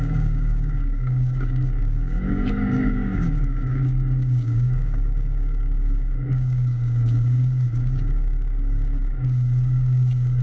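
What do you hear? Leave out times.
Polaris RZR XP 1000 side-by-side's 999 cc parallel-twin engine driving under way, heard from inside the cab, its speed rising and falling as the throttle is worked.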